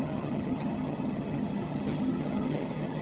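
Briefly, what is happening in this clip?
Hanshin electric train running on its rails, heard from inside the front car behind the cab.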